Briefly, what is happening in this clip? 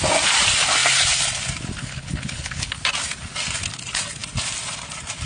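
Crushed ice crunching and clicking in a clay pot as a stick pushes scorpions down into it, a run of small irregular clicks.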